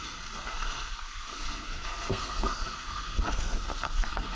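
Splashing and sloshing of shallow river water as a person wades through it, with short splashes that come more often in the second half.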